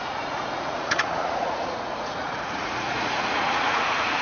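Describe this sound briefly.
Passing road traffic.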